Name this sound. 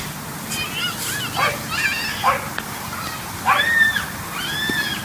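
animal calls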